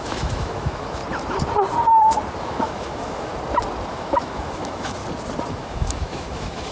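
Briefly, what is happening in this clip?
A brown hen giving a few short, sharp calls while being held.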